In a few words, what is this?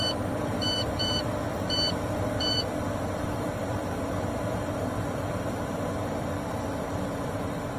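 truck engine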